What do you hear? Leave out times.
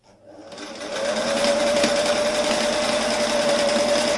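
Singer 457 Stylist zigzag sewing machine stitching in separate runs: a short burst.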